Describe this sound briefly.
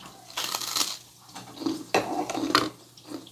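Water from a tap splashing into a sink in short, irregular bursts, with a few sharp knocks.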